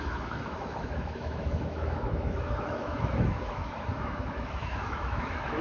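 Steady road traffic: cars and trucks passing on a multi-lane road, a continuous low hum of tyres and engines.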